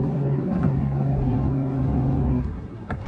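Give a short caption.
Diesel engine of an International 9300 truck running under load.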